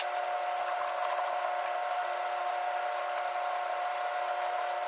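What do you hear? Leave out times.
Clicks and knocks of a UTG Bug Buster rifle scope and its metal ring mounts being handled and fitted.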